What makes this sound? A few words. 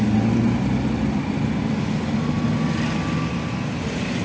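road traffic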